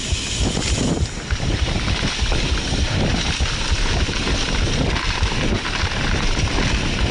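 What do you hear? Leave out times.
Mountain bike ridden over dirt singletrack: tyres rumbling on the trail and the bike rattling and knocking over bumps, with wind buffeting the chest-mounted action camera's microphone.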